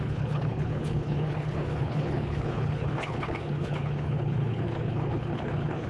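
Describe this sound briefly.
Kubota SVL90 tracked skid steer's diesel engine running steadily under load, with a few light knocks and clicks now and then.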